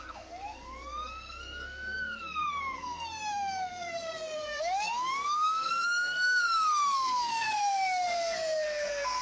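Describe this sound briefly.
Fire engine siren on an emergency run.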